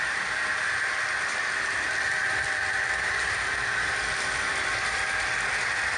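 Model diesel shunting locomotive running on a model railway, giving a steady mechanical hum that gets a little louder about two seconds in.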